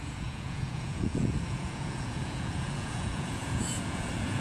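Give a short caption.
A train of passenger coaches hauled by a blue diesel shunting locomotive rolls past: a steady low rumble of the engine and wheels on the rails.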